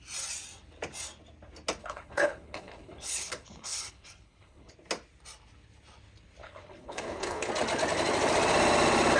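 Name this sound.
sewing machine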